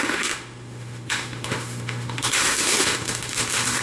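Plastic film on a tray of ground chicken crinkling and tearing in scattered rustles as the package is opened, after a sharp tap at the very start.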